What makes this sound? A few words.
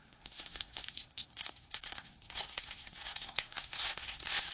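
card pack wrapper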